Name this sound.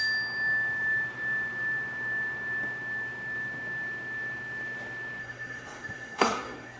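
bell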